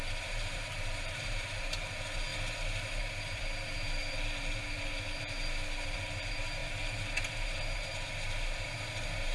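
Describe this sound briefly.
Air Tractor 402B's Pratt & Whitney PT6A turboprop running on the ground.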